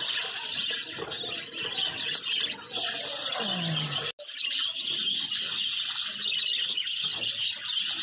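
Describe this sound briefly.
Budgerigars chirping and chattering continuously, many birds at once.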